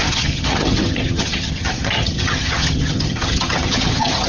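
Airedale Terrier puppies, nearly five weeks old, playing: faint scratching and shuffling of paws on a blanket, with one brief squeak near the end.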